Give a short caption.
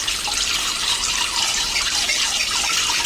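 Kitchen tap running hard into a stainless-steel basin while a burdock root is scraped clean with a knife under the stream.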